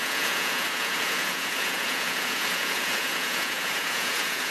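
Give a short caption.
Road and driveline noise under a moving Chevrolet Silverado 2500HD beside its spinning driveshaft: a steady rush with a faint whine.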